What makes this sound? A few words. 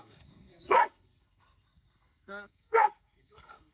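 dog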